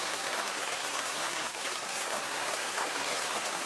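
Rain falling on the plastic-film cover of a hoop house: a steady, even patter with faint ticks of single drops.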